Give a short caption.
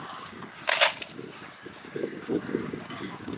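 Free-range chickens clucking on straw.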